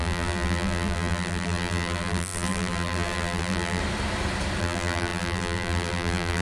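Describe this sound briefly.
BNSF GE Dash 9-44CW diesel locomotives running at low speed with a steady low rumble.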